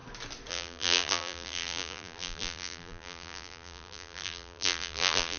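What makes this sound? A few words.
card packs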